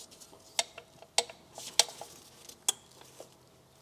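Light, scattered metallic clicks and ticks, about ten in four seconds, some with a short ring. This is the Sunbeam 1000HP gearbox's selector mechanism being worked by hand while the gear interlock is tested.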